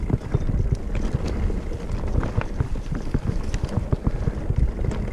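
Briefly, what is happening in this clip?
Heavy wind buffeting the microphone in a continuous low rumble, with scattered short knocks and rattles throughout.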